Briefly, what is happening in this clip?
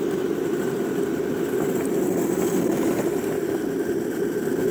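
Longboard wheels rolling over asphalt: a steady, even rumble.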